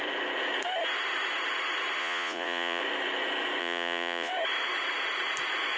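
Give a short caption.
Old AM radio tuned to 530 kHz giving out loud, harsh static-like noise: interference picked up from a nearby high-voltage power supply.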